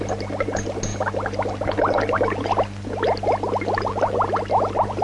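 Carbon dioxide bubbling through water in a glass beaker: a rapid, irregular stream of small bubbling blips, each a short rising note, over a steady low mains hum.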